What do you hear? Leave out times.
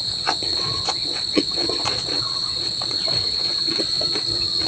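Crickets chirping steadily in the background.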